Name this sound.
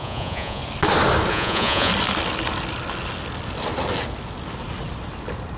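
impact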